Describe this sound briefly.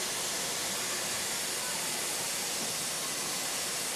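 1909 steam locomotive letting off steam: a loud, continuous hiss.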